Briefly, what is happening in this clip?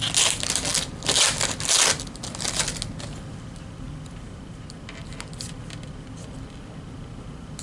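Foil wrapper of a Panini Prizm trading-card pack being torn open and crinkled in the hands.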